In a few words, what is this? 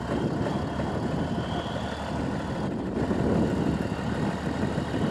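truck engine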